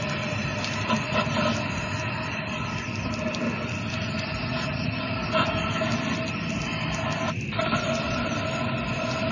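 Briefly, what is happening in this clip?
Garden hose spray nozzle jetting water into an engine block to flush out the rust-remover.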